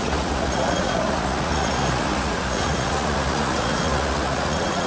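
Hong Kong tram running along its street rails, a steady low rumble of the car and its wheels mixed with road traffic.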